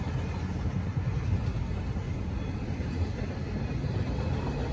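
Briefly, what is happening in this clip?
Freight train cars (tank cars, autoracks and covered hoppers) rolling past, a loud, steady rumble of steel wheels on the rails.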